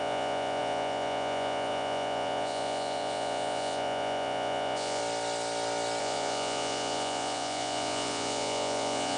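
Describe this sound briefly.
A handheld power tool running steadily as it shapes the padding on a car roof.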